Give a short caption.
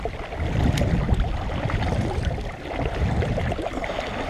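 Double-bladed kayak paddle stroking through river water: blades dipping and pulling, splashing and dripping, with water running along the moving hull.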